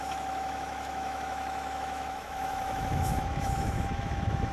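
John Deere 2038R compact tractor's diesel engine running while its backhoe digs in thick pond muck, with a steady whine over the engine. About three seconds in, a deeper rumble grows louder as the work picks up.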